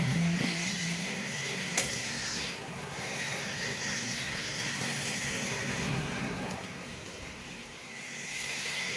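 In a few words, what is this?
machinery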